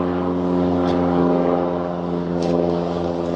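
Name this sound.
engine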